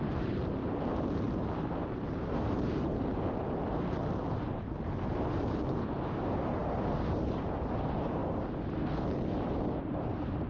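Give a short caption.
Wind rushing over the camera microphone at skiing speed, mixed with the hiss of a monoski's edges carving groomed snow.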